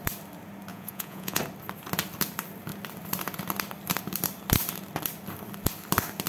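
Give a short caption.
Corn kernels crackling and popping irregularly as the cob roasts over a gas stove burner flame, over a steady low hum.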